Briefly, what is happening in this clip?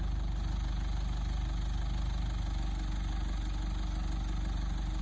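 Engine of a rough-terrain telescopic forklift idling steadily.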